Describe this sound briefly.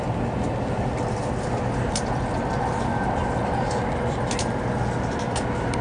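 Interior running noise of a Taiwan High Speed Rail 700T electric train in motion.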